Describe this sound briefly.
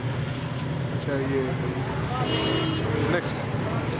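Steady low rumble of road traffic, with faint voices in the background and a few light clicks.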